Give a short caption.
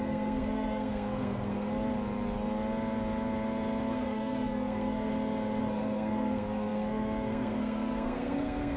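Snowmobile engine running at cruising speed.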